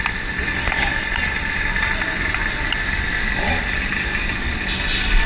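Low city traffic rumble with a steady high whine running under it, broken by about seven short sharp clicks or rattles.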